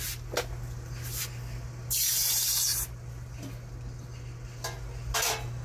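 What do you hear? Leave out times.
Rolling mill running steadily as a silver strip is fed between its steel rollers.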